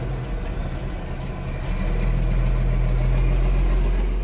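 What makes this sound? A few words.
tractor engine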